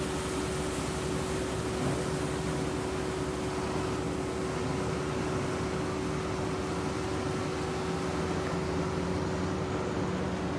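Heavy diesel construction machinery running steadily, with a Volvo A25D articulated dump truck's engine driving past close by in the second half. A constant droning tone runs underneath.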